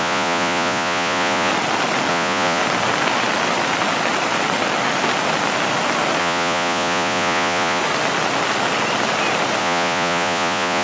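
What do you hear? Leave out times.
Steady rush of a muddy river in flood: fast, turbulent water running past the bank without a break.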